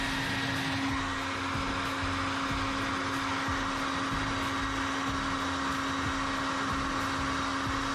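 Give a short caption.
Handheld hair dryer running steadily, a rush of air with a constant motor whine, blowing hot air over a freshly applied vinyl decal to soften it and press it flat.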